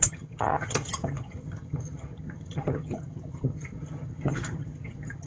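Freshly caught fish and an eel flopping on a wet boat deck: scattered short wet knocks and splashes.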